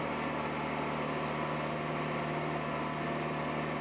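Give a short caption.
Case 580 backhoe's diesel engine running, heard from the cab.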